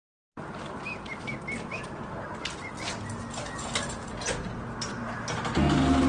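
Outdoor ambience with small bird chirps and a series of sharp clicks and rattles from a door latch and handle being worked. Near the end a louder, steady low hum begins.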